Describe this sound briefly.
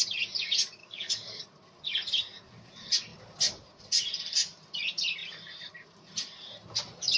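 A flock of budgerigars chattering and chirping in rapid runs of short, high calls.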